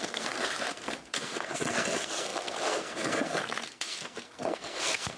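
Clear plastic bag crinkling and a cardboard mailer rustling as hands rummage through them close to the microphone, with scattered sharp crackles.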